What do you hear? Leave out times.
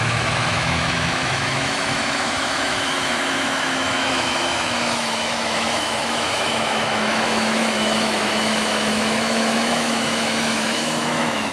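Pro stock pulling tractor's turbocharged diesel engine running flat out under load as it drags the weight sled, with a high whine over the engine.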